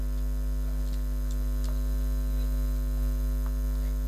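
Steady low electrical mains hum, with a few faint ticks.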